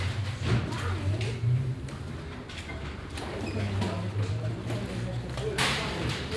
In einem Discounter Geschäft. Der Klang der elektronischen Kassen, die Einkaufswagen und Stimmen.
Inside a discounter store. The sound of the EDC tills and shopping carts with voices.
Projekt - Stadtklang//: Hörorte - topographic field recordings and social ambiences